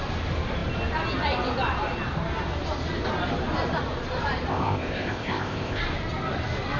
In the alley inside the traditional market, vendors peddling, Binaural recordings, Sony PCM D100+ Soundman OKM II
Hsinchu County, Taiwan